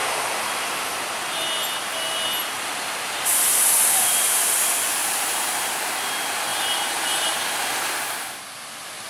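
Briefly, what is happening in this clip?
MAN NL323F city bus's diesel engine pulling away and driving past, rising and falling in loudness.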